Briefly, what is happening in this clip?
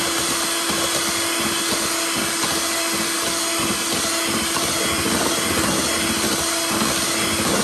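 Electric hand mixer running steadily, its twin wire beaters whipping eggs and sugar in a stainless steel bowl as the batter thickens and turns fluffy.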